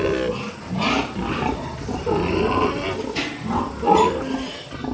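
Pigs grunting and squealing, one call after another about every second.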